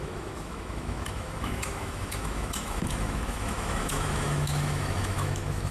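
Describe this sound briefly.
Corn on the cob being bitten and chewed: scattered crisp clicks and crunches as the kernels come off the cob, over a steady low hum.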